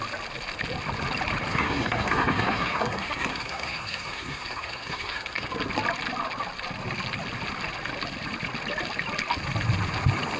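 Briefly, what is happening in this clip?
Scuba divers' exhaled bubbles gurgling and trickling, heard underwater.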